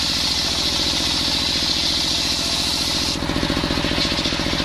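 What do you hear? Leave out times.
Engine-driven sawmill circular saw running steadily while its large blade rips coconut-wood planks, a constant engine hum under the hiss of the blade.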